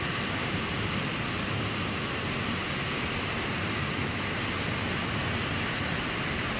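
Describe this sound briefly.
Heavy rain pouring down steadily, a dense unbroken hiss.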